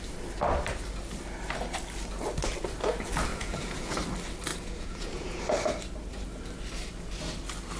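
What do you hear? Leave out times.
A raw rack of pork spare ribs and a knife being handled on a plastic cutting board while the ribs are trimmed: a few separate knocks and soft slaps of meat and blade on the board.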